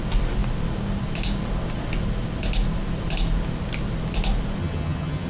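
Computer mouse clicks: about five sharp single clicks spaced irregularly, a fainter click following some of them, over a steady low electrical hum.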